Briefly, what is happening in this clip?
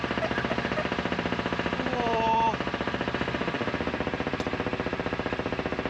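Boat engine running with a fast, even chugging pulse.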